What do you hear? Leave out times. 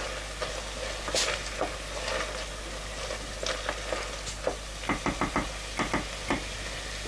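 Canned peas with onion and garlic sizzling gently in oil in a stainless steel pot, the steady hiss of braising. A stirring utensil knocks against the pot now and then.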